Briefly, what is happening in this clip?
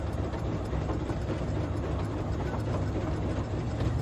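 Talyllyn Railway narrow-gauge train running along the track: a steady low rumble with occasional sharp clicks of the wheels over rail joints.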